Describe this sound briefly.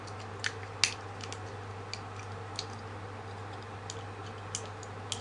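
Hard plastic parts of a DX Engine-oh toy robot clicking and snapping as they are handled and fitted together.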